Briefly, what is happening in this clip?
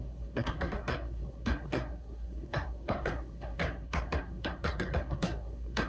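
A hand patting a cat's back and rump over and over, a quick irregular run of soft pats with short pauses.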